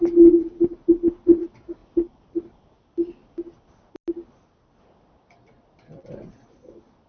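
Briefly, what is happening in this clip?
Audio feedback in a video call.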